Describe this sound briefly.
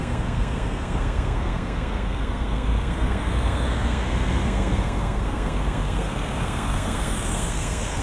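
Busy city road traffic: cars, a black cab and vans passing and pulling away from traffic lights, a steady rumble of engines and tyres with a few louder swells as vehicles go by.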